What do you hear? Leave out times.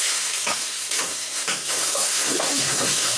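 Chopped onions frying and sizzling in oil in an aluminium kadai while a ladle stirs and scrapes them, with clicks of the ladle against the pan.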